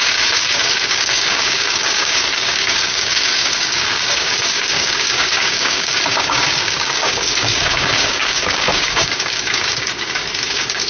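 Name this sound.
food frying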